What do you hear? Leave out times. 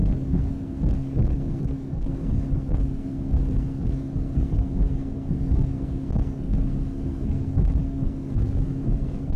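Motorboat engine running steadily at speed as the boat crosses choppy sea, with wind buffeting the microphone and a few thumps as the hull hits the chop.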